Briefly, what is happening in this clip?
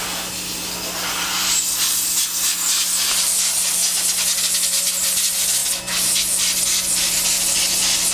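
Compressed-air blow gun hissing loudly as it blasts brass chips out of freshly drilled holes to clear them for rigid tapping, with many small ticks through the blast.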